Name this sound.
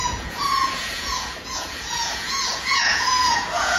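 puppy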